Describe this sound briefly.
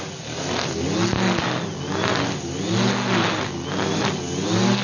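Backpack petrol brush cutter with a nylon-line trimmer head running while cutting grass.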